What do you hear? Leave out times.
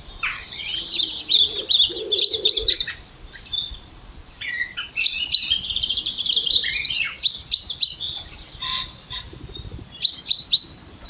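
Small songbirds chirping and trilling in quick runs.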